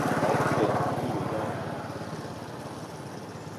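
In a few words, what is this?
vehicle engine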